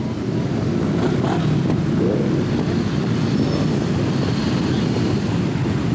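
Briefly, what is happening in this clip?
A large group of motorcycles riding slowly past, many engines running together in a steady mixed rumble.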